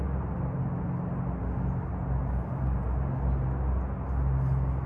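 Steady low hum with a fan-like rush from an outdoor air-conditioner condenser unit running.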